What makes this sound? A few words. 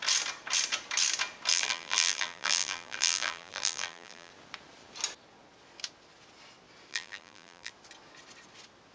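ratchet wrench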